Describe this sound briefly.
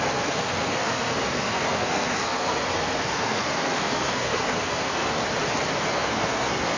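Shallow creek water flowing, a steady, even sound that holds constant throughout.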